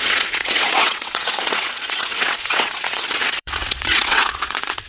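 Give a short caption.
River snails in their shells rattling and scraping against a large aluminium wok as a metal spatula stirs them, in repeated strokes.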